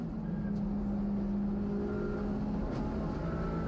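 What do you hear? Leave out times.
Turbocharged race car engine heard from inside the cabin at full throttle, its revs climbing and dropping again and again through gear changes.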